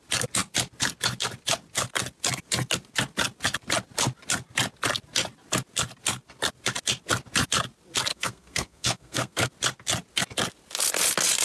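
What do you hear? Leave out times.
Hands pressing and squishing slime.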